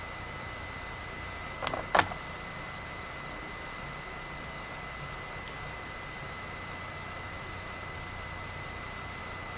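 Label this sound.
background noise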